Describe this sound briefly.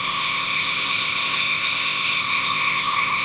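Flatbed tow truck's drive wheels spinning on ice, a high wavering whine as the tires lose traction on the icy hill.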